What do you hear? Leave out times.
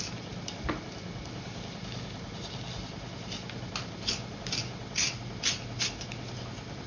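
A thin pick comb scratching and scraping through tightly coiled hair along a scalp parting, close to the microphone.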